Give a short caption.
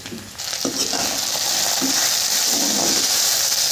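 Strips of potato with turmeric and salt sizzling in hot oil in a kadai as they are stirred with a slotted metal spatula.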